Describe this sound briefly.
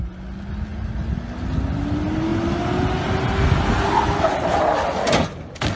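SUV engine revving hard as it is driven on pavement, with the revs climbing, falling and climbing again.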